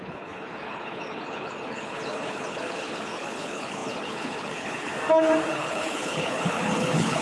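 Thameslink Class 700 electric multiple unit running toward the listener with a steady high whine and wheel noise that grows louder near the end. One short, loud horn blast sounds about five seconds in.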